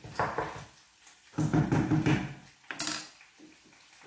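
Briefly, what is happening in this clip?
Wooden spoon stirring and scraping in a frying pan of sesame seeds frying in oil, with many quick knocks against the pan.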